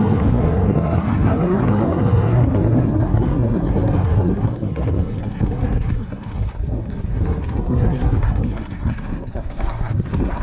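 Wind buffeting a helmet-mounted camera on a mountain bike descending at speed, a steady low rush. From about five seconds in it breaks up into the rattles and knocks of the bike running over rougher, rocky dirt.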